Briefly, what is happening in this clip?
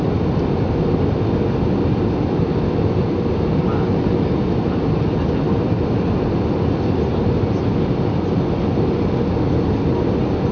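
Steady cabin roar of an Airbus A320-216 on approach, heard from a seat just behind the wing with the flaps extended: the CFM56-5B engines and the rushing airflow blend into one even noise, with a steady mid-pitched hum running through it.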